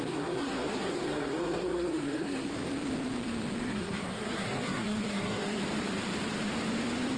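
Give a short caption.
Loud, steady wind rushing over a hang glider's wing-mounted camera in flight, with a low drone that slowly rises and falls in pitch several times.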